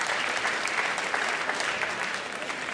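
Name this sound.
crowd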